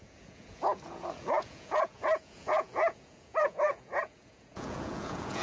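A dog barking in a quick series of about ten short, sharp, high barks. Before and after the barking there is a steady rushing noise.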